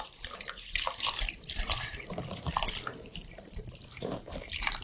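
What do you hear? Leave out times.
Hot chicken stock poured in a steady stream from a large stockpot through a fine-mesh strainer into a bowl, splashing continuously.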